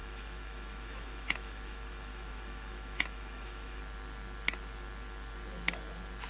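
Four single computer mouse clicks, sharp and brief, spaced a second or more apart over a steady low electrical hum.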